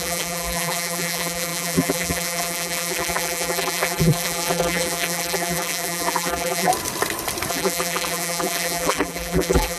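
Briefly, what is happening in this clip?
Scuba breathing heard underwater: faint water noise with scattered clicks.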